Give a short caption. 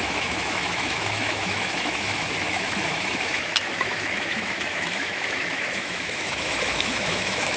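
A river rushing steadily, with occasional short clicks of a wooden spatula against the frying pan.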